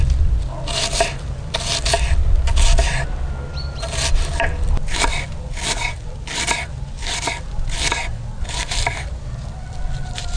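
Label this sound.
knife chopping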